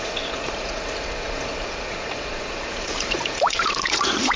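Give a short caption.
A wolf drinking from a shallow stream.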